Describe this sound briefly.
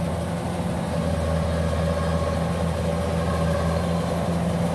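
Kubota DC-93 rice combine harvester's diesel engine and threshing machinery running steadily while it cuts rice, an even, unbroken drone.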